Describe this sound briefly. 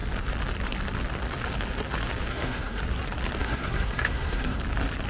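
Light rain falling, a steady hiss with scattered drops ticking close by, over a low steady rumble.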